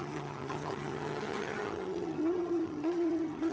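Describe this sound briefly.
An engine running, its pitch sweeping up and down again and again.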